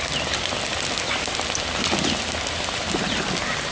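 Battered spinach pakora deep-frying in hot oil in a kadhai: a steady sizzle with many short crackling pops.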